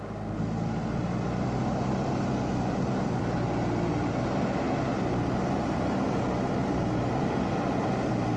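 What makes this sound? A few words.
backhoe loader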